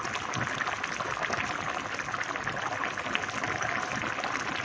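Squash and moringa stew boiling in a pan: a steady bubbling with many small pops.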